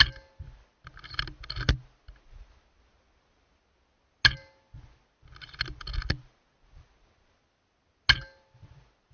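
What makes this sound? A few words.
air rifle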